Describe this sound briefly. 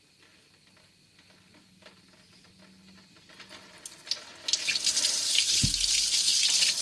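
Antifreeze gushing out of a radiator drain and splashing onto the floor and into a drain pan.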